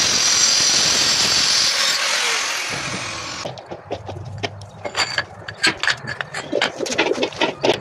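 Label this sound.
angle grinder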